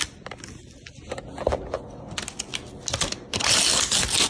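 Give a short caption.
Paper wrapper of a sterile cotton-tipped applicator being torn open and crinkled by hand, in two bouts of rustling and tearing.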